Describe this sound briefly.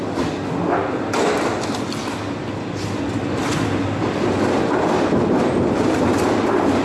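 Sheet-corrugating roller machine running, a steady mechanical rumble from its rollers and gear drive, with repeated clanks and thumps of thin galvanized steel sheets being handled and stacked.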